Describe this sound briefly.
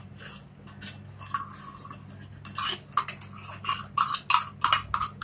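Metal spoon clinking and tapping against containers and a kadai as ghee and oil are spooned in for heating.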